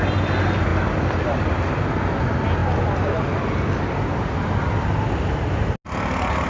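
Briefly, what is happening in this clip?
Busy street ambience.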